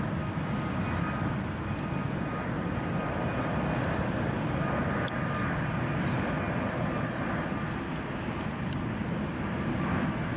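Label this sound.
jet airliner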